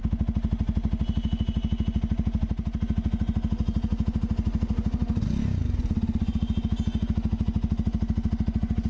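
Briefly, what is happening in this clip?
Bajaj Pulsar F250's single-cylinder engine idling steadily, heard at its twin-outlet silencer, with a few short throttle blips.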